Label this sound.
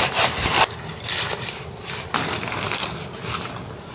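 camping gear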